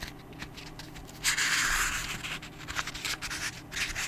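Paper handling of a book page being turned: a swishing rustle lasting about a second, starting around one and a half seconds in, surrounded by small clicks and rubbing noises.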